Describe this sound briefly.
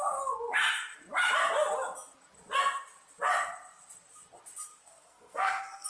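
Dog barking repeatedly in runs of several barks.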